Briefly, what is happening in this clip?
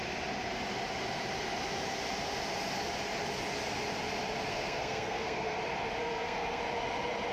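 W7-series shinkansen train pulling out and accelerating past: a steady rush of running noise with motor whines that rise slowly in pitch as it gathers speed.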